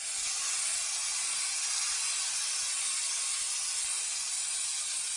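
Aerosol can of Crafter's Companion Stick Away adhesive remover spraying onto a cutting mat: a loud, steady hiss that starts suddenly and is held without a break.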